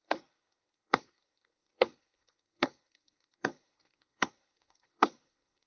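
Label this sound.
machete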